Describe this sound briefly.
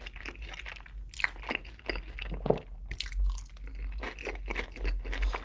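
Close-miked crunching and chewing of crispy sauced fried chicken, with sticky mouth sounds between bites.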